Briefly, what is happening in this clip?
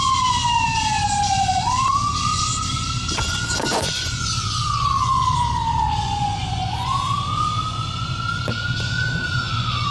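Ambulance siren on a slow wail: the pitch climbs quickly.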